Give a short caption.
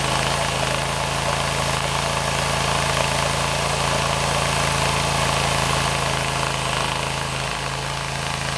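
Ditch Witch walk-behind trencher's gasoline engine running steadily under load as its digging chain cuts a trench in turf.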